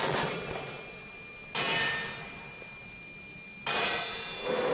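Heavy metal clangs in a film battle soundtrack: a loud crash right at the start, then two sharp metallic strikes about two seconds apart, each ringing on and fading slowly.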